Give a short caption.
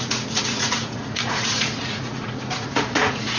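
Light taps and knocks as tangerine halves are set down on a slate serving board.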